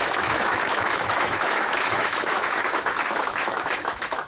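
An audience applauding: many hands clapping at once, a dense steady patter that dies away near the end.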